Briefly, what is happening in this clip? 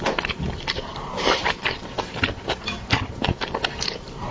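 Close-miked eating sounds: a person chewing mouthfuls of rice and saucy braised chicken, with wet mouth noises and frequent short clicks of chopsticks against a porcelain rice bowl.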